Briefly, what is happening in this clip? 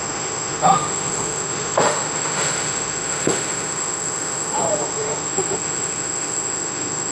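Steady, high-pitched drone of insects (crickets or cicadas) in the forest, unbroken throughout.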